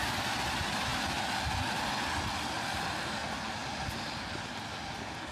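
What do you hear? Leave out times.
A car passing on a wet road.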